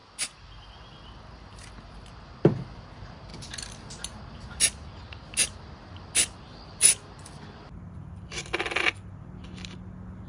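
Aerosol spray-paint can giving a string of short spritzes, about one every second, and a longer hiss near the end, with one knock partway through.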